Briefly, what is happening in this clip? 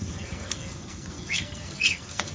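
Chickens clucking.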